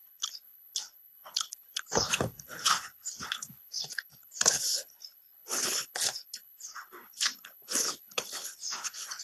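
Close-up mouth sounds of a man eating plain steamed rice with salt: wet chewing and lip smacking in short, irregular bursts with brief pauses between.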